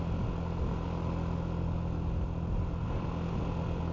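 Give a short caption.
Yamaha Smax 155cc four-valve single-cylinder scooter engine running at a steady cruise under way, heard from on board with wind and road rush over the camera microphone.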